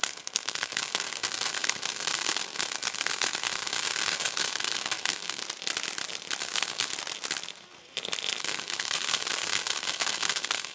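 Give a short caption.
Ground fountain firework (Dominator Poker Face, DM705) spraying sparks: a steady hiss packed with dense crackling.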